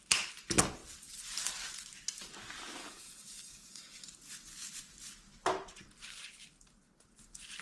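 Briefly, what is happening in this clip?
Rustling and crinkling handling noise from craft materials being worked by hand, broken by a few sharp clicks or snaps.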